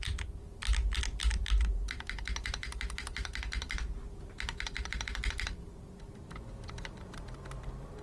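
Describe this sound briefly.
Typing on a Kbdfans Anode aluminium keyboard with lubed KTT Wine Red linear switches, an aluminium plate and o-ring gasket mounting.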